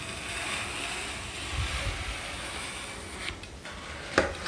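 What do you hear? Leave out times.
Drywall knife scraping joint compound along a metal outside corner bead: faint.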